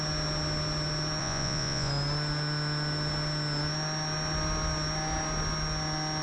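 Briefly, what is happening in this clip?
Motor and propeller of a canard model aeroplane in flight, heard from a camera on board.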